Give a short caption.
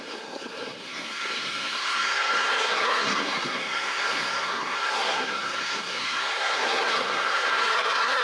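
Airbus A320neo's Pratt & Whitney PW1100G geared turbofans running at ground idle, a steady rushing sound with a thin high whine.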